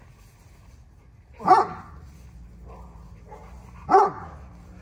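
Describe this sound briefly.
American bully puppy barking in short single barks, each dropping in pitch.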